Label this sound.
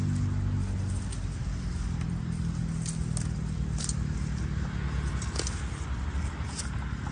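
engine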